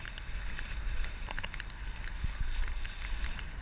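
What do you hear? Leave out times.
Wind buffeting the camera's microphone during a fast downhill ride, with the steady hiss and scrape of edges sliding on packed snow. A few sharp knocks over bumps.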